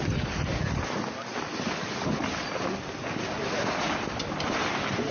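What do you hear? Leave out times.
Wind rumbling on the microphone, with scattered voices and the rustle and flap of nylon tent fabric and a camouflage tarp being handled, broken by short clicks.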